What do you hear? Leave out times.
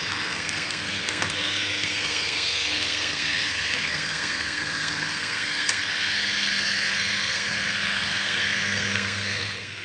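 H0-scale model tram running on layout track: a steady whirring hiss from its small motor and wheels over a low hum, with a few faint clicks.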